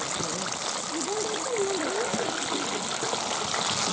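Battered chicken drumsticks deep-frying in a pan of hot oil, a steady crackling sizzle.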